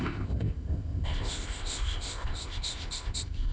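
Felt-tip marker drawn across paper in a quick run of short strokes, about five a second, shading along a number line. A light knock on the table comes about half a second in.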